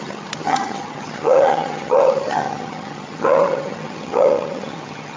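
A dog barking, about seven short barks spaced roughly a second apart.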